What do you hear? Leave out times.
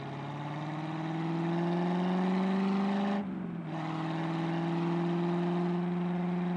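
1993 Chevrolet Corvette's V8 engine and exhaust heard from inside the cabin, pulling up through the revs.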